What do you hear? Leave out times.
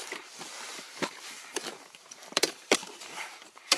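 Handling noise: a plastic case and cardboard boxes of shotgun shells being moved, opened and set down.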